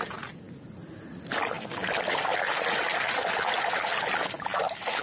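Water splashing and sloshing as a muddy plastic toy is scrubbed by hand in a tub of muddy water. The splashing starts about a second in, after a few light knocks.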